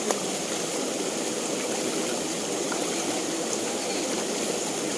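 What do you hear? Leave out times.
Steady rushing of flowing water, like a small stream or irrigation channel running, even and unbroken, with a few faint ticks.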